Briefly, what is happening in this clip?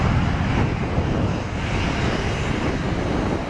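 Boeing 737 MAX 8's CFM LEAP-1B jet engines running at takeoff thrust as the airliner accelerates down the runway: a loud continuous roar with a fan whine that slides in pitch as it passes.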